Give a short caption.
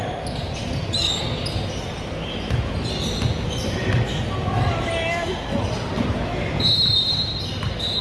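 Basketball game on a hardwood gym court.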